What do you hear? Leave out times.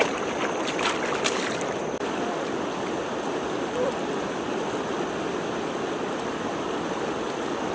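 Steady rush of shallow river water flowing over rocks.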